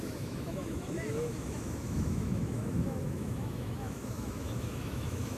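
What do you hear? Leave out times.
Busy open-air ambience: a steady low rumble with scattered voices of people walking about.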